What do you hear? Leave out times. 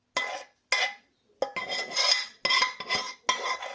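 Kitchen clatter of dishes and cutlery: plates, bowls and utensils clinking and knocking in quick irregular bursts.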